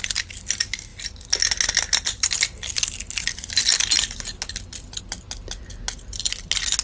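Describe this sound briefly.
A chunky gold necklace handled close to the microphone.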